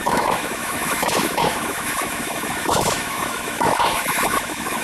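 Popcorn kernels popping one at a time in the kettle of a 4-ounce Paragon popcorn machine, the sharp pops spaced about a second apart as popping slows near the end of a batch, over a faint steady hiss.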